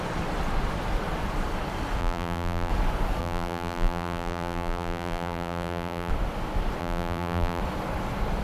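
Steady low rumble of boat engines with water noise, as a motor yacht moves along slowly; no single event stands out.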